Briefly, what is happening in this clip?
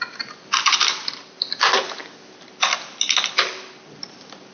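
Computer keyboard being typed on, faint, in a few short bursts of keystrokes with pauses between.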